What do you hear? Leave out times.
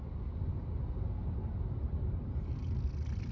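Road and engine noise heard from inside a car moving at highway speed: a steady low rumble.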